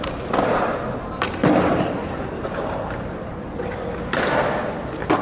Crowded Skatepark in a sunny day in the afternoon
city, ambience, skatepark, field-recording, ambient